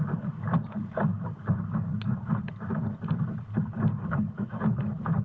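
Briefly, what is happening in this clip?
Wind buffeting the microphone of a camera mounted on a Fulcrum Rocket sailing dinghy under way, over the rush of water along its hull. Frequent short splashes and slaps of chop against the bow break through the steady noise.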